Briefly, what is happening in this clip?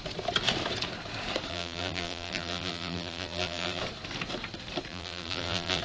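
Young rats' claws scratching and pattering on a cardboard box as they clamber over and through it: a busy run of irregular small clicks and scrabbles.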